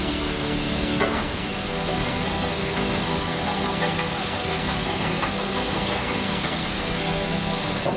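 Class 52 steam locomotive hissing steadily as steam escapes, with a low steady hum underneath.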